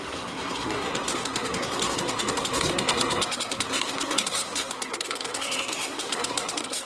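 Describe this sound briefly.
GE C40-8W and ES44DC diesel locomotives hauling a double-stack container train pass close by.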